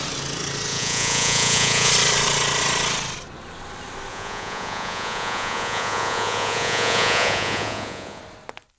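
Road traffic: a motor scooter's engine grows louder as it passes and drops away, then a car drives up and its engine sound rises and fades out near the end.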